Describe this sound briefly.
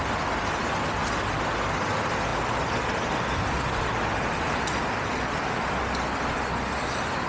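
Steady outdoor street ambience.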